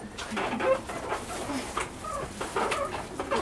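Short, scattered bird-like animal calls and chirps, several a second, with a few clicks among them.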